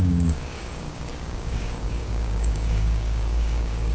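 Computer mouse clicking: a quick double click about half a second in and another a little before three seconds, over a low steady hum.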